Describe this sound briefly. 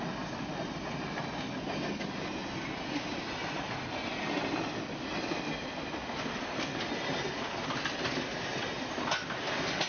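Canadian Pacific Holiday Train's diesel locomotive air horn sounding a chord.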